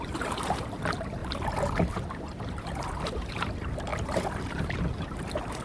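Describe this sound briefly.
Double-bladed kayak paddle strokes.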